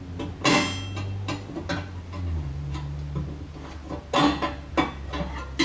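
Sharp plastic clicks and snaps as the bulb holder is worked loose inside an opened microwave: one loud snap about half a second in, then a few more clicks near the end, with small ticks between.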